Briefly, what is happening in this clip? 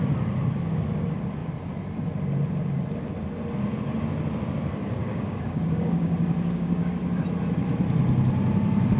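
Cummins ISL9 straight-six diesel engine of a NABI 40-foot transit bus, heard from on board while the bus is driven.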